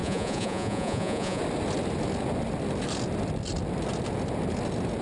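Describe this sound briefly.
Camera-on-board sound of an F5J electric RC glider.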